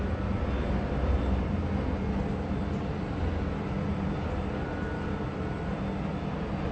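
Steady low mechanical rumble with a faint hum, heard inside an Airbus A320's tail compartment.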